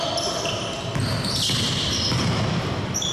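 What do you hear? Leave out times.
Basketball game play on a gym floor: the ball bouncing and sneakers squeaking in many short, high chirps, with players' voices.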